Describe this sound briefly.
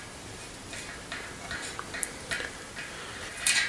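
Quick-release skewer being unscrewed and slid out of a rear bicycle hub: faint, scattered metallic clicks, rattles and scraping.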